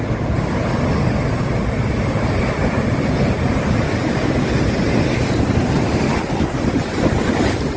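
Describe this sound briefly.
Rough sea surf breaking and washing over concrete breakwater blocks in a continuous wash that swells and eases, with wind buffeting the microphone.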